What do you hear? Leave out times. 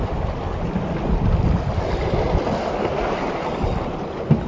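Sea water washing and splashing against shoreline rocks, with wind on the microphone.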